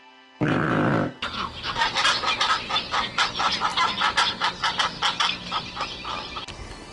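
Great white pelicans calling: one loud harsh call about half a second in, then a rapid run of short clucking calls, several a second, that fades near the end.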